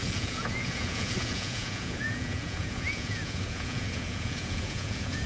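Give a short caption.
A vehicle's engine running with a steady low rumble, heard from inside the cab, with a few faint short chirps scattered through it.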